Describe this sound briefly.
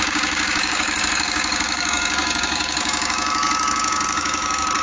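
PM Research No. 3 model steam engine running steadily at speed, belt-driving a small dynamo, with a fast continuous beat from its exhaust and moving parts.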